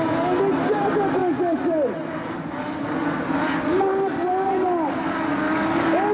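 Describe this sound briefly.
A pack of modified sedan race cars on a dirt speedway, several engines revving up and down over one another as they go through the turns.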